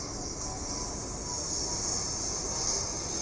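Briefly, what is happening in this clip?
ATR 72-500 twin-turboprop airliner passing low overhead on approach.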